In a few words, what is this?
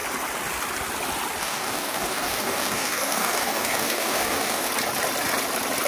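stream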